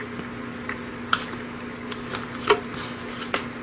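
Plastic debubbler tool working mushroom pieces down in a glass canning jar through a plastic funnel: a handful of faint, irregular clicks and taps against the funnel and jar, over a faint steady hum.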